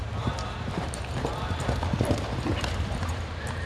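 Hoofbeats of a reining horse loping and turning on soft arena dirt, irregular muffled thuds over a steady low hum, with indistinct voices in the background.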